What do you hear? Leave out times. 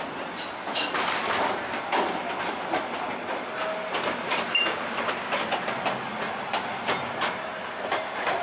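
Cedar Point's train heard from aboard an open passenger car, running steadily along the track with its wheels clicking over the rail joints.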